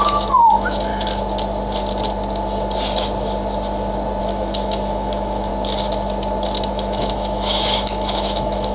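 Small plastic clicks and rattles as the parts of a Robots in Disguise Ultra Magnus transforming toy are handled and moved, scattered irregularly over a steady low hum, with a brief falling tone about half a second in.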